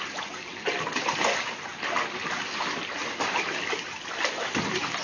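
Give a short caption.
Water splashing and sloshing in a plastic kiddie pool as two otters roll and wrestle in it, with irregular louder splashes throughout.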